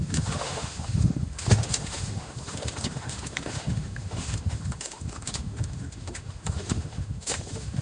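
Wind buffeting the microphone in an uneven low rumble, with water lapping against a small outrigger boat at sea. A couple of short sharp clicks come through, one about two seconds in and one near the end.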